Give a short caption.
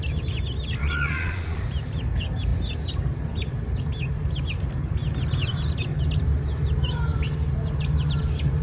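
Chickens clucking and calling, with quick high chirps all the way through over steady low background noise.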